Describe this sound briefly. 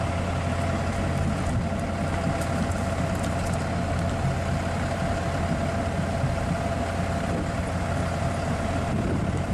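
Large truck engine idling steadily close by, with a steady whine on top.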